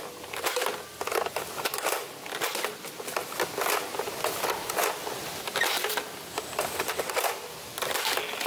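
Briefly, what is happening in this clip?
Nerf N-Strike Firefly blaster being worked by hand.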